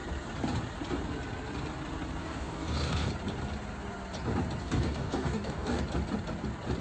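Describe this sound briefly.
A natural-gas Autocar garbage truck with a McNeilus ZR automated side-loader body running as it works a cart.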